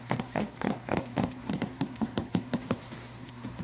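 Cavapoo puppies' toenails clicking on a tiled floor as they walk and scuffle, a quick, uneven run of light clicks.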